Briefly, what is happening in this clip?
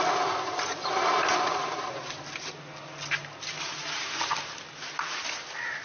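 Flywheel chaff cutter (toka machine) chopping green fodder stalks.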